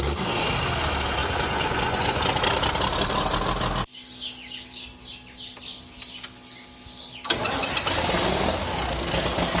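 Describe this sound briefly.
Farm tractor diesel engines cold-starting and running.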